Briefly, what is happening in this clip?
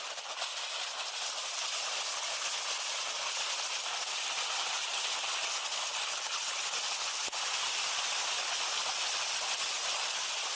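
Mountain stream rushing and splashing over rocks close to the microphone, a steady loud hiss of water.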